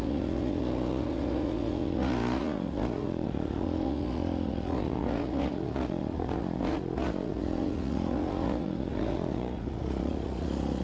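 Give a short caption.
Yamaha Raptor 700R's single-cylinder four-stroke engine revving up and down as the quad is ridden, with knocks and clatter from the machine over bumps.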